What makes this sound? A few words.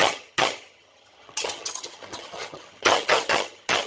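pistol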